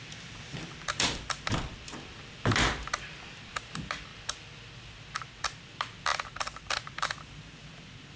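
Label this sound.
clicks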